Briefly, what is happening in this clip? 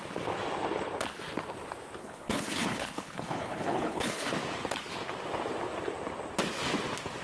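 A T-Sky Feasting Fury 12-shot 500-gram aerial firework cake firing.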